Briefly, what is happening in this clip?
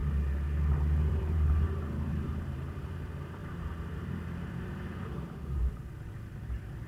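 Toyota Land Cruiser HZJ78's 1HZ diesel engine and the truck rumbling along a dirt track, heard from inside the cab.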